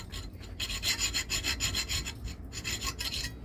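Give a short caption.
Junior hacksaw cutting through a small metal tube clamped in a bench vise, with rapid back-and-forth strokes.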